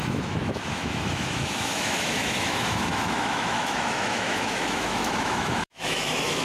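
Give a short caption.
Street traffic: cars passing one after another with a steady hum of engines and tyres.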